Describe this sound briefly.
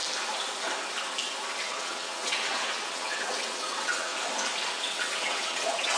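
Liquid churning and splashing in a potato-processing tank, a steady watery hiss with small splashes and clicks.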